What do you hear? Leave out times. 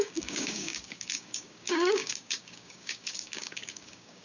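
Plastic wrappers of Warheads sour candies crinkling and tearing as they are picked open by hand: an irregular scatter of small crackles.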